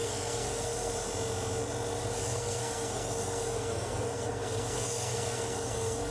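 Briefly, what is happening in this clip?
Parkside PBTS 370 B2 belt and disc sander running with a steady motor hum.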